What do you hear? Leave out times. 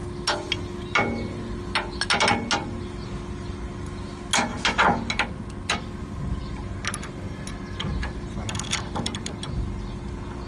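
Sharp clicks and clacks of a black glass-door hinge being handled and pressed against a glass panel: a few single clacks.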